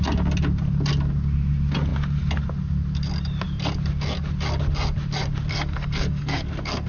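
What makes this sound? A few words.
ratchet wrench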